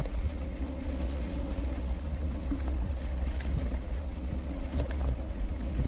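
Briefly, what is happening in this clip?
Steady rumble of a dog scooter rolling fast over a bumpy dirt forest track, its wheels and frame rattling, mixed with wind buffeting the handlebar-mounted camera's microphone, with scattered short knocks from bumps.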